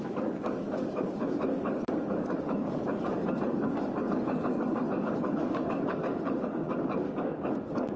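Aircraft carrier's anchor chain running out through the hawse pipe as the anchor is let go, the links clattering in a fast, even rhythm.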